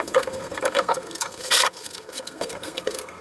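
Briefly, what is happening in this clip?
Irregular scratching, rustling and light knocks as ceramic fibre insulation blanket is cut with a knife and pressed into a thin steel shell on a workbench.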